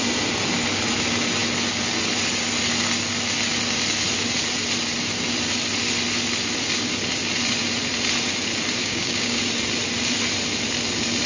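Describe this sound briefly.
Robotic MIG welding arc hissing and crackling steadily as the welding robot runs a bead on a steel bracket.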